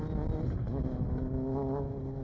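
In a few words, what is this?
race car engine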